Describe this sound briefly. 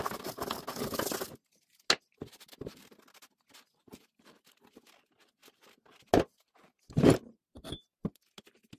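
Hand scrubbing foam cleaner around the inside of a drill press's metal belt cover.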